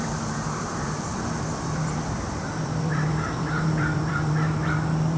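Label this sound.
crow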